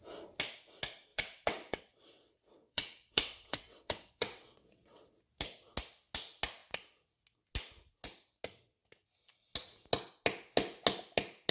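Open Spam tin being knocked and smacked over and over, dozens of sharp metallic taps in uneven runs of about three a second with brief pauses, to shake the loosened loaf of meat out of the can.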